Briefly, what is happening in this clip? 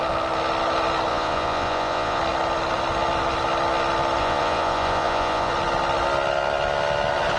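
Motorized bicycle's small engine running steadily at cruising speed, heard from the bike it is mounted on, with wind rush on the microphone.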